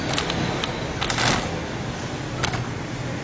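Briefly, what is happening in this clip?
Scattered light clicks, taps and scrapes as a silicone spatula spreads a thick cream sauce over chicken pieces in a glass baking dish, bumping against the glass.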